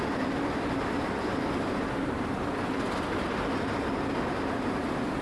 inside an old swimming pool - wind (outside) SW 19 km/h
Cerro Sombrero was founded in 1958 as a residential and services centre for the national Petroleum Company (ENAP) in Tierra del Fuego.